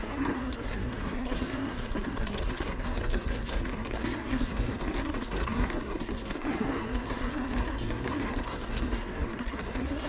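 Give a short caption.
Mountain bike descending fast through a rock garden: tyres rolling and skittering over rock and dirt, with the frame and drivetrain rattling at every hit. Wind buffets the action camera's microphone with a low rumble.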